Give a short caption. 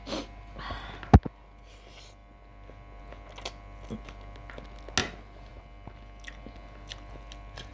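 Close-miked eating: chewing and slurping of spicy instant noodles with scattered clicks of a fork and spoon on the plates, over a steady electrical hum.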